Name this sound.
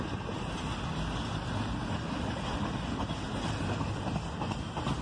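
freight train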